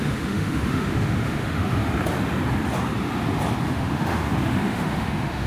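Sea waves washing onto the beach, a steady noise, with wind rumbling on the microphone.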